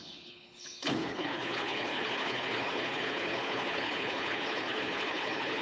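A semi truck's diesel engine starts about half a second in and then runs steadily, its first run after an oil and filter change, pushing fresh oil through the new filters.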